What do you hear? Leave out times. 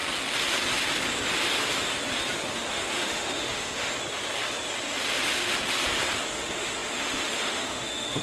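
Storm wind blowing in strong gusts that buffet the microphone, with heavy surf breaking against the harbour breakwater.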